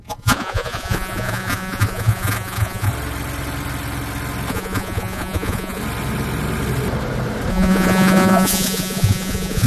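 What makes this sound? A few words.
car engine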